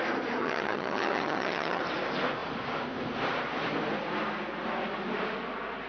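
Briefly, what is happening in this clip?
Airbus A400M Atlas's four turboprop engines and propellers in a flypast.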